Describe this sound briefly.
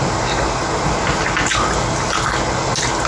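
A person chewing food with scattered soft wet mouth clicks and smacks.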